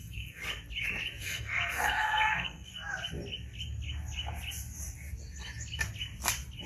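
A rooster crowing once, about two seconds in, over a fast, steady ticking in the background.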